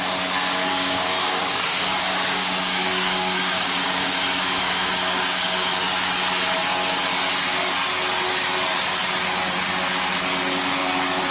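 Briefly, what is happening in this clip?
Wacker Neuson DPU3070 reversible vibratory plate compactor running steadily under its diesel engine, the vibrating plate working over loose crushed stone. A loud, even hum with a dense rattling hiss, unchanged throughout.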